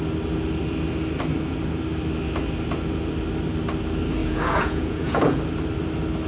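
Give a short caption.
Steady mechanical room hum, with a few sharp clacks of clear plastic drafting rulers and set squares being moved and set down on the drawing table.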